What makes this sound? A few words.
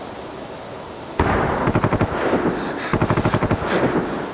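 gunfire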